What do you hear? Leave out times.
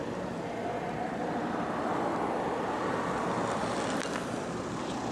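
Steady interference noise picked up by the camera's recording, a continuous hiss-like hum with faint wavering tones.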